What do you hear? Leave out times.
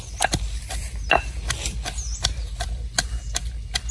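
Stone pestle pounding garlic cloves and red chilies in a heavy stone mortar, crushing them into a chili paste.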